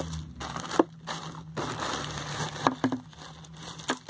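Plastic bags crinkling and rustling as they are handled, with a few short sharp crackles.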